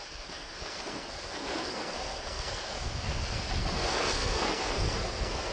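Wind rumbling on a GoPro's microphone along with the hiss of snow sliding underfoot, growing louder as speed builds, with a brief louder hiss about three and a half seconds in.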